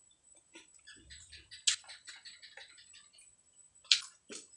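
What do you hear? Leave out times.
Young jengkol beans being peeled by hand: the dark skins crack and snap as they split.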